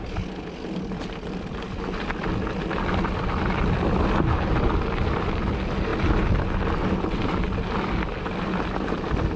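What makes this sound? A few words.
wind noise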